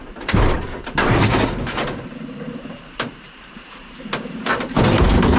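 Metal door of an abandoned passenger train car being worked open and shut by hand, scraping and clattering in two loud spells, one about half a second in and one near the end, with a few sharp knocks between.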